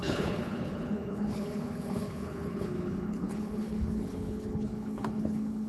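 Footsteps of people walking through a stone hall and starting up a wooden staircase, with a couple of sharp knocks on the treads about four and a half seconds in, over a steady low hum.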